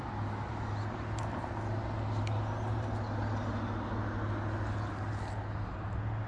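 Road traffic: a steady low engine drone with a few faint ticks.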